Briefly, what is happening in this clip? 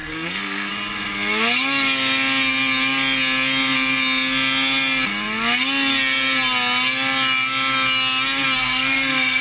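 Snowmobile engine running at high revs under the rider, steady for long stretches. Its pitch falls and climbs back several times as the throttle is eased and reopened.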